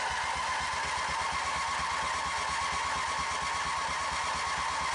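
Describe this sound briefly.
Briggs & Stratton engine of a 1994 AYP 18.5 HP lawn tractor being turned over by its electric starter on a jump start from a truck.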